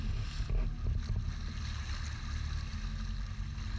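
Boat's engine running steadily with a low hum, with wind buffeting the microphone. A few short knocks come about a second in.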